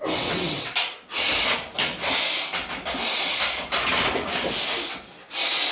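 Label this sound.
breathing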